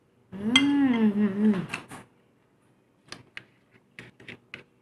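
A woman's hummed "mmm" of about a second and a half while eating, with a couple of clicks after it. In the second half, a string of about six short, sharp clicks from eating food off the plate.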